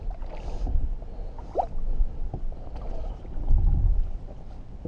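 Gusty wind rumbling on the microphone, with water splashing and sloshing as a fishing landing net is swished in the lake and lifted out.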